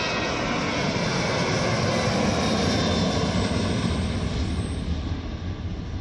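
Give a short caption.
Jet engines of an Air India Express Boeing 737 at takeoff power as it lifts off and climbs away.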